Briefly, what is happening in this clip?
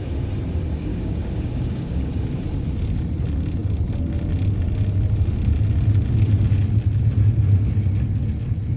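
Inside an LVS-86K articulated tram moving along the track: the steady low rumble of its wheels and running gear on the rails.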